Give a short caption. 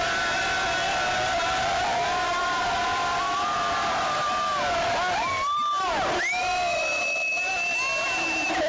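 A group of futsal players chanting and shouting together in a championship celebration, very loud, with several long high cries over the chant.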